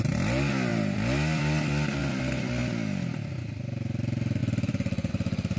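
Motorcycle engine being revved: the pitch climbs, dips, climbs again and holds for a couple of seconds, then falls back about three seconds in to a steady, evenly pulsing idle.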